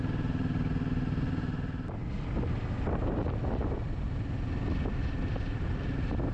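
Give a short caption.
Motorcycle engine running while riding, its note changing with throttle and gears.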